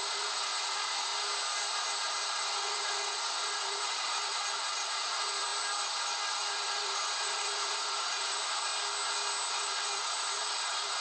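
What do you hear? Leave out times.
DeWalt DW618 router with a 90-degree V-bit running at one steady pitch while cutting continuously into wood, routing out the textured background of a carved sign.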